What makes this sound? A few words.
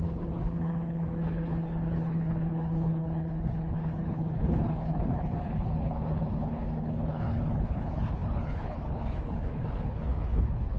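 vehicle engine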